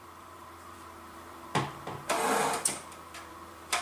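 Plastic handling sounds at a food processor: a sharp click a little before halfway, a short hissing rush of about half a second as a plastic honey squeeze bottle is worked over the bowl, and another click at the end as the processor's clear plastic lid is picked up.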